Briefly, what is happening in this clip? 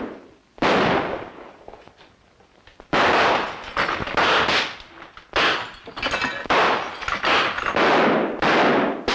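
A sustained exchange of gunfire in a 1930s film soundtrack.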